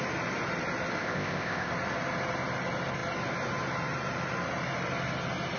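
Zoomlion mini rice combine harvester running steadily while cutting rice: a loud, even engine-and-machinery drone with no change in speed.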